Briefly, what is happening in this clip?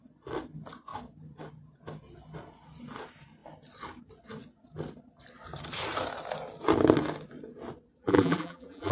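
Close-miked eating of fluffy carbonated ice: a rapid run of crisp crunches as it is bitten and chewed.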